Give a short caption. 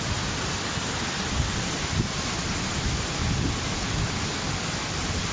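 Waterfall cascading down rock slabs: a steady rushing of falling water with a low rumble underneath.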